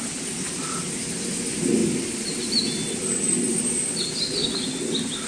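Low rumbling noise on the microphone of a handheld camera carried along a forest path, with a few faint, high bird chirps near the middle.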